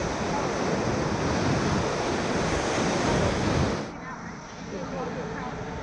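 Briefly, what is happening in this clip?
Whitewater rapids rushing and splashing around a paddle raft, with wind buffeting the camera's microphone.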